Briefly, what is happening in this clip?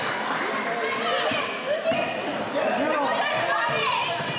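Basketball bouncing on a hardwood gym floor during play, with shouting from players and spectators and sneaker squeaks, all echoing in the gym.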